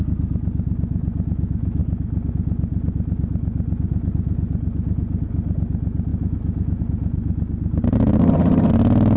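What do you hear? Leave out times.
Triumph Scrambler 1200 XC's parallel-twin engine running steadily while riding.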